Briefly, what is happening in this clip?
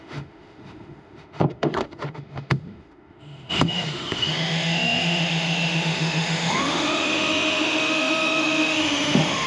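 Cordless drill driving a windshield cut-out wire winder, pulling the cutting cord through the urethane.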